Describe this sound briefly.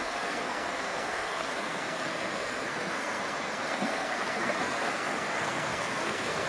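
Sea surf washing onto a sandy beach.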